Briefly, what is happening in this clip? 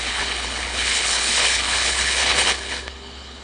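TIG welding arc on a modern copper-plated zinc penny.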